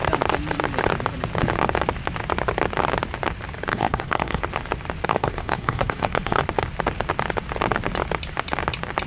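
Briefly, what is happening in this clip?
Rain falling steadily, many drops striking close by.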